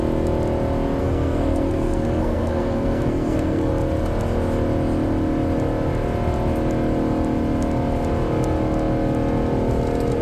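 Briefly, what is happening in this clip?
Airbus A350-900's Rolls-Royce Trent XWB jet engines running at takeoff power: a steady deep rumble with several held tones that waver slightly in pitch.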